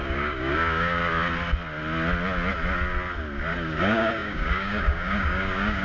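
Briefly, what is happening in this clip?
Motocross motorcycle engine at racing speed, its pitch climbing and dropping over and over with throttle and gear changes, over a heavy rumble of wind on the helmet-camera microphone, with scattered knocks from the bike over the bumpy track.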